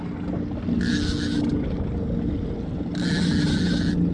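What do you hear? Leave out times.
A 60 hp outboard motor idles with a steady low hum. Three short hissing bursts rise over it.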